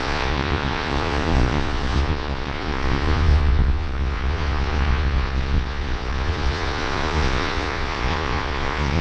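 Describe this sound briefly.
Fast river current rushing and splashing around wading legs, a steady wash of water noise, with wind buffeting the microphone.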